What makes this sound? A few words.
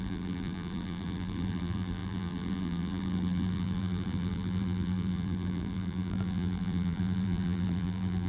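combine harvester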